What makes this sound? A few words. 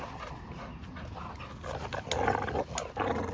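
dog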